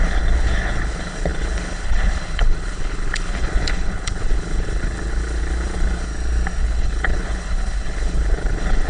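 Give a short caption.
Small trail motorbikes running along a bumpy dirt track, with wind buffeting the microphone as a heavy low rumble and scattered knocks and rattles from the bikes going over the ruts.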